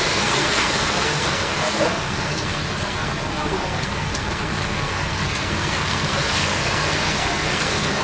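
Steady outdoor background noise with a low, even hum underneath and faint, distant voices.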